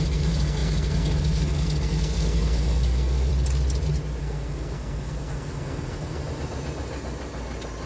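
A single-engine bush plane's piston engine, heard from inside the cockpit, runs loudly and steadily at low power while the plane taxis. About four seconds in the throttle is pulled back, and the engine sound drops and fades away.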